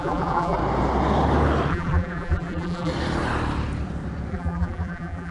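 A car passing the other way: its engine and tyre noise swell to the loudest point about one and a half seconds in, then fall in pitch and fade away. Under it runs a steady low rumble of wind on the microphone.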